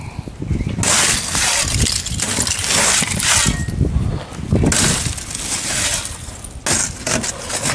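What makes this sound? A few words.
ice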